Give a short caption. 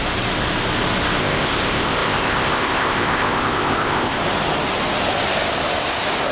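Traffic on a wet road: a Scania Citywide 12LF city bus drives up and passes, its engine running under a steady hiss of tyres on wet asphalt, with cars following.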